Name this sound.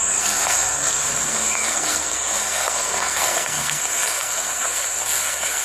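insects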